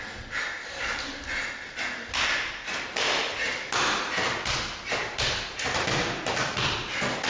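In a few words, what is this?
thumps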